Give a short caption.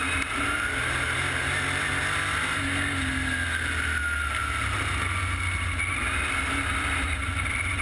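Vintage supermodified race car's engine at racing speed, heard from on board: its pitch climbs and falls again in repeated swells as the car speeds up and slows around the dirt oval, over a heavy low rumble of wind on the open cockpit.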